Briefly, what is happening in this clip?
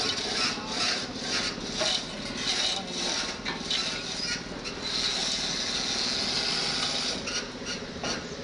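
Workshop clatter: scattered metallic knocks and clinks.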